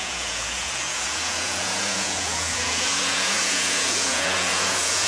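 Modified pulling tractor's engines running hard under load during a pull run: a loud, steady engine drone that grows a little louder about two seconds in.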